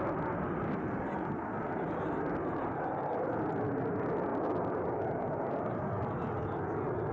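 German Air Force Eurofighter Typhoon's two EJ200 turbofan engines making a loud, steady jet roar as it climbs steeply away after takeoff.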